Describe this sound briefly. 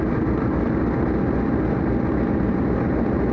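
Diesel-electric locomotive's engine idling while the locomotive stands still: a loud, even rumble with a faint steady whine.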